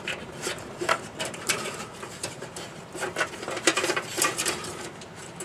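Cables and plastic connectors being moved around by hand inside a steel computer case: irregular light clicks, taps and rustles.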